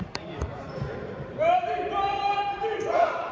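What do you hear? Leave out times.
Volleyballs being hit and bouncing on a hardwood gym floor.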